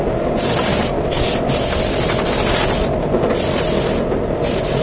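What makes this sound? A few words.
spray gun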